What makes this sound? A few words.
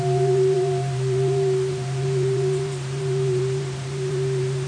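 bowl bell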